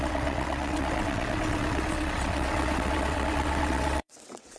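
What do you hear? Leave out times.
Farm tractor engine with a front-end loader running steadily as the tractor drives up.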